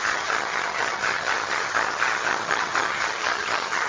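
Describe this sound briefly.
Audience applauding.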